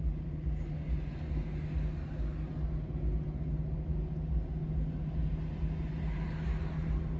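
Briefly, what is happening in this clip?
Ford Excursion's 6.8-litre V10 engine on the move.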